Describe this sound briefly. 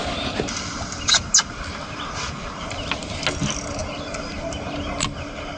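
Rod-and-reel and deck handling on a fiberglass bass boat while a fish is played on a baitcasting outfit.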